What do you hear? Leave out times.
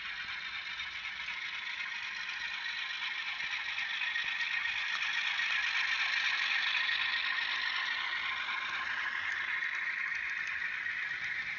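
HO scale model freight cars rolling over the track, a steady clattering rattle of small wheels on rails.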